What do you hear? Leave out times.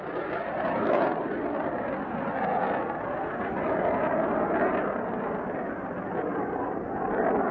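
Mitsubishi F-2's single F110 turbofan.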